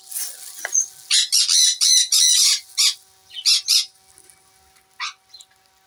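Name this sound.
bird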